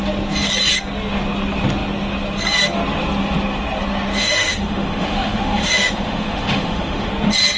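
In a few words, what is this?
band saw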